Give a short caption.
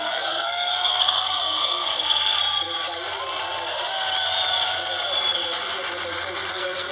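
An audience of many overlapping voices talking and calling out at once in a hall.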